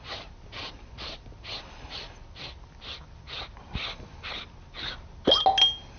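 An oil catch can being unscrewed by hand: a soft rasp of the threads, repeated about twice a second as it is turned, then a couple of sharp clicks about five and a half seconds in as it comes apart.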